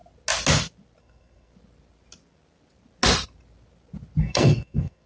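Short plastic clicks and scrapes of a flat card being pushed into the seam of a laptop's plastic bottom cover to pry it loose: one about half a second in, another about three seconds in, and a quick cluster just after four seconds.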